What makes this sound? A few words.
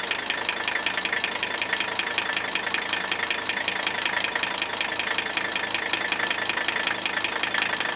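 diesel engine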